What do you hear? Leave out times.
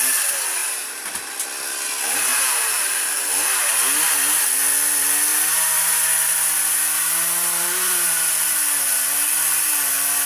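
Two-stroke chainsaw running at high revs as it cuts into a walnut limb, its pitch wavering up and down under the load.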